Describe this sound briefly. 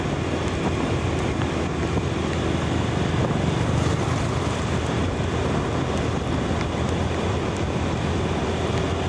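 TVS scooter's small engine running steadily at cruising speed, mixed with wind and road noise.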